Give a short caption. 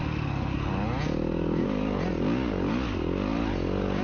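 Yamaha YZ250F single-cylinder four-stroke dirt bike engine, heard from on the bike, revving up and down over and over as it is ridden through the gears on a sandy trail.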